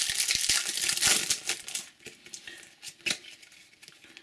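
Crinkling of foil trading-card pack wrappers for about two seconds, then quieter, with a few light clicks of cards being handled.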